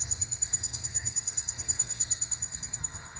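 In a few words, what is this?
insect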